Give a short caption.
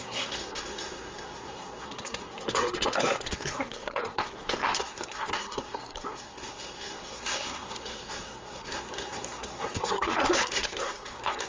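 Two Great Danes playing.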